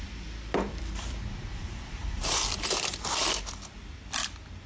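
Costume jewellery being sifted by hand in a jewellery box: bead necklaces and chains rattling and clinking in several short bursts, with one sharp click about half a second in.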